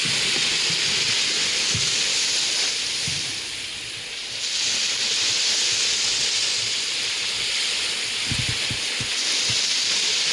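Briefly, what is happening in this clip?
Small waves washing up a sandy shore.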